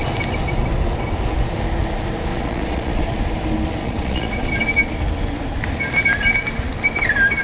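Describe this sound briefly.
Mountain bike rolling along an asphalt path.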